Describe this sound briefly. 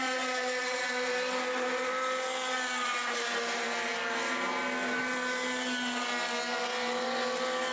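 Several racing pocket bike (minibike) engines running hard at high revs all together. Their pitches rise and fall separately as the bikes accelerate out of corners and back off into them.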